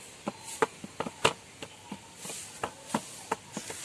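A scatter of short, sharp clicks and taps, a few a second at uneven spacing, over faint outdoor background.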